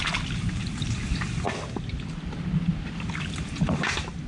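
Shallow muddy water sloshing and trickling, with scattered small clicks and splashes and a sharper tick or two, over a faint steady low hum.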